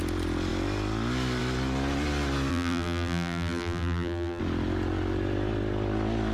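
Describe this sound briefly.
KTM 350 XC-F single-cylinder four-stroke dirt bike engine, heard from on the bike, its pitch rising and falling steadily as the throttle is worked along the trail.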